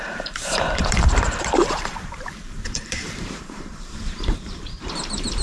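Water splashing and knocks while a hooked largemouth bass is played in on a fishing rod, with a couple of sharp clicks about two and a half seconds in and a short run of fast ticking near the end.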